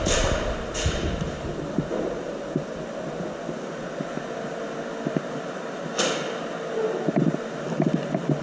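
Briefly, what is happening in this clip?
Steady hum of a large indoor hall.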